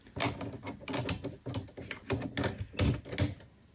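Irregular plastic clicks and taps of tools being swapped in a Cricut Maker 3's carriage clamp: the scoring wheel coming out and the fine-point blade going in. The sharpest click comes about three seconds in.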